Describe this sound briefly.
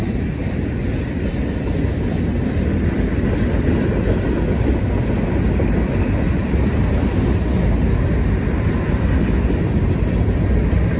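Mixed freight train's covered hoppers and tank cars rolling past on the rails, a steady rumble of wheels and cars with no locomotive in the sound.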